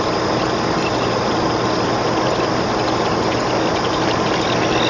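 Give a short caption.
Summer insect chorus.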